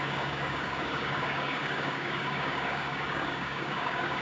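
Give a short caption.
Tractor-mounted borewell drilling rig running at a steady, even pitch, its diesel engine holding one note over a continuous rush of water spraying up out of the bore around the drill pipe.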